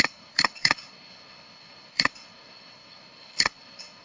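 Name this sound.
computer mouse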